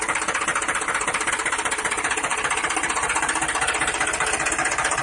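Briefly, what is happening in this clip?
Small DC motor of a homemade toy tractor model running with a fast, even, rattling buzz.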